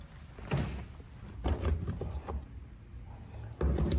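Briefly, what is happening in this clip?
The fuel-filler door and a cab door of a 2017 Chevrolet Colorado pickup being worked by hand: a series of sharp clicks and knocks over low handling rumble.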